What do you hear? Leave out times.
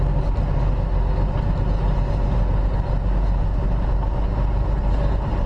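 Semi-truck diesel engine running at low speed, a steady low drone heard from inside the cab.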